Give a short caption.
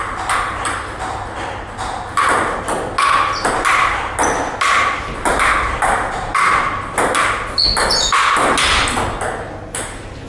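Table tennis ball clicking back and forth off paddles and table in two long rallies.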